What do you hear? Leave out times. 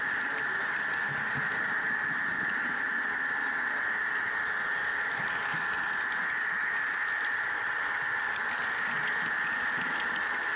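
Model train running along the layout, heard from the camera car: a steady high motor whine from the pushing SP45 model locomotive over a constant rattle of small wheels on the rails, with faint scattered clicks.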